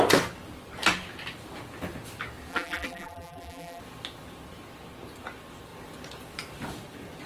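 Flush cutters snipping a component lead with one sharp click just after the start, followed by scattered lighter clicks and taps of tools and parts being handled on a workbench.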